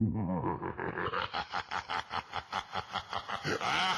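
A laugh: one long drawn-out note, then a run of quick, evenly spaced ha-ha pulses, about five a second.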